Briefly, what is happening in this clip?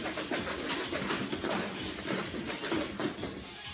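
Gym workout noise.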